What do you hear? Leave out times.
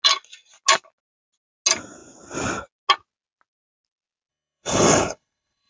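Scattered sharp metal clicks and clinks, about five, from bolts and a steel flywheel being handled, with two short noisy bursts of hiss or rustle between them.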